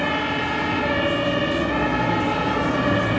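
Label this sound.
siren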